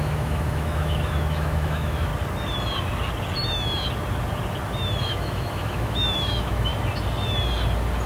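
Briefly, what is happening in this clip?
Wild birds calling.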